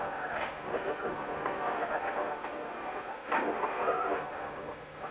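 Studio audience laughter tapering off after a punchline, with a single door slam about three seconds in.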